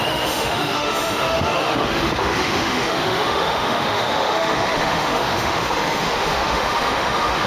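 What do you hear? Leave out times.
City bus under way, heard from inside the passenger cabin: steady engine and road noise with a high whine that slowly rises and falls in pitch.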